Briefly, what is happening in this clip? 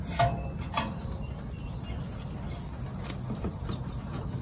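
Young chicks resting in straw, giving a few faint, scattered peeps and short chirps, among several light ticks.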